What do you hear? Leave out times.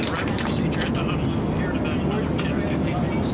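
Many passengers talking and exclaiming at once inside a jet airliner's cabin, over the steady rumble of the engines and air, with scattered sharp clicks or claps through the babble.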